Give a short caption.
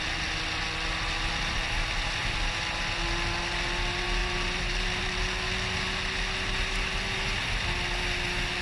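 Tuned two-stroke Minarelli AM6 moped engine heard from the rider's helmet, pulling hard at high revs with its pitch creeping slowly upward.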